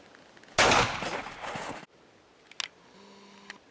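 A single pistol gunshot about a second in: one sharp crack followed by a ringing tail that dies away over about a second.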